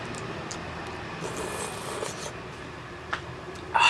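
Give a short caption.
Eating soup with a metal spoon from a bowl: a few sharp spoon clicks.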